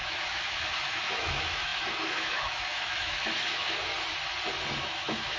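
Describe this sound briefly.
Soaked mung dal, potatoes and a rohu fish head sizzling in hot oil in a wok, stirred and tossed with a wooden spatula that scrapes and knocks against the pan again and again. This is the dal being fried dry in the spices before water goes in.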